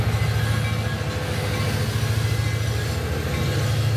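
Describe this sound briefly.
Lake State Railway diesel-electric locomotives running with a steady low engine rumble as they pass slowly.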